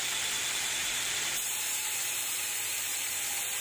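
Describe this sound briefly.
Band sawmill blade cutting lengthwise through an old teak log: a steady, loud hiss of the blade in the wood over the running saw machinery, shifting slightly in tone a couple of times.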